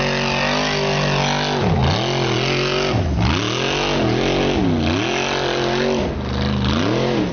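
Formula Offroad buggy's engine running at high revs on a steep sand-hill climb, the revs dropping sharply and picking straight back up about five times as the throttle is worked and the tyres spin in the sand.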